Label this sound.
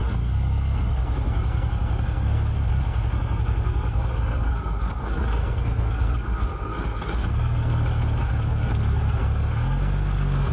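truck engine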